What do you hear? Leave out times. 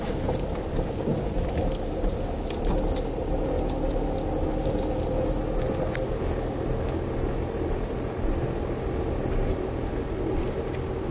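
Car running slowly over a rough concrete-slab road, heard from inside the cabin: a steady engine and tyre rumble with occasional short knocks as the wheels cross joints and bumps.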